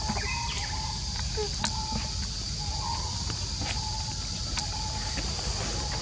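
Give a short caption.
Steady high-pitched drone of insects (crickets or cicadas) in the background.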